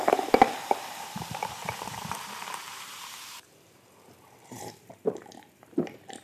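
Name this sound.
soda pouring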